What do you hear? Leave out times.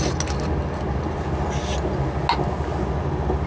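Glassware being handled.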